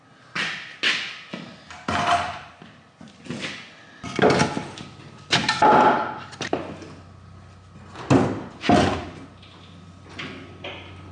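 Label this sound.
breathing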